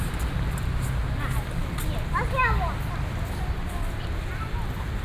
三信公園, Xitun Dist., Taichung City - walking in the Park
walking in the Park, Traffic sound, tennis court